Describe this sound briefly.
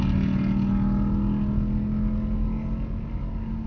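Vehicle engines idling and rumbling in a drag-race staging line.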